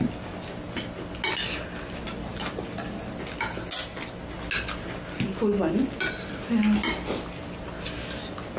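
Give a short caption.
Metal spoons and forks clinking and scraping on ceramic plates as people eat.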